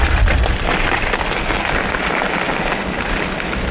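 Mountain bike rolling along a gravel and dirt trail: tyres crunching on grit with frequent small irregular clicks and rattles from the bike, thinning out about halfway.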